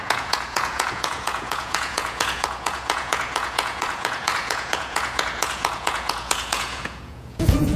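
One person clapping hands at a steady pace, about four to five claps a second. The clapping stops about six and a half seconds in, and louder background sound comes in near the end.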